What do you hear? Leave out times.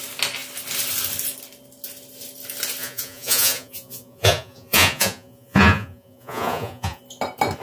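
Walnut shells and kernels handled on a stone countertop.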